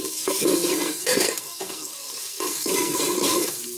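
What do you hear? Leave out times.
Sliced onions sizzling in hot oil in a metal pot, stirred with a metal spoon that scrapes the pot in repeated strokes.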